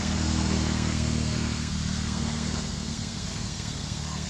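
Steady low hum of an idling engine running nearby, over a background hiss, easing off slightly after about three seconds. A faint short high-pitched call sounds near the end.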